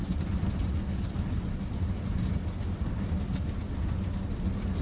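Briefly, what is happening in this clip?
Ryko SoftGloss Maxx 5 soft-cloth automatic car wash heard from inside the car: water spray and cloth brushes washing over the body and windows, over a steady low hum of the wash machinery.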